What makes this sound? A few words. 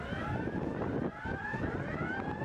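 siren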